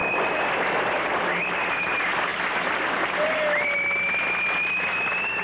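Audience applauding, with three long, high-pitched steady whistles over the clapping, the first and last held about two seconds each.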